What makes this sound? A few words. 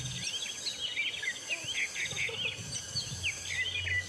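birds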